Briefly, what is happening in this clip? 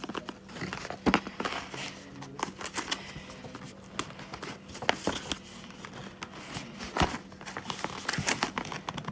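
Cardboard box being handled and worked open: rustling, scraping and scattered light clicks as a tight-fitting inner part is eased out.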